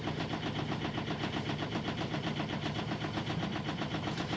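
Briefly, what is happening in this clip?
The freshly rebuilt inboard engine of a 1965 Alberg 30 sailboat running steadily with a rapid, even pulse as the boat motors out of its slip.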